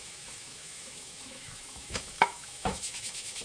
doing the dishes
Hand-washing the dishes in a stainless-steel sink
Recorded with zoom H4N . Unprocessed